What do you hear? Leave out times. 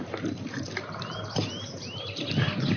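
Small birds chirping in repeated short series over a quiet village yard.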